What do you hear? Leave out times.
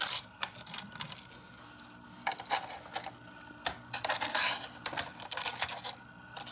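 Hard plastic toy playset being handled: an irregular run of clicks, taps and short clattering rattles as its plastic parts and a small toy car are moved.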